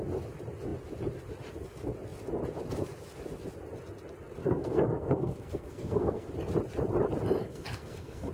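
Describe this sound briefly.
Wind buffeting the microphone, a rumbling rush that rises and falls in gusts.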